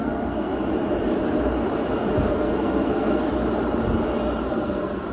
Soundscapes > Urban
ratikka2 copy
traffic, tram, vehicle